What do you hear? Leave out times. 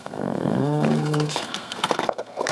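Small cardboard box and clear plastic tray being opened and handled by hand: scattered clicks, taps and crinkles of the packaging.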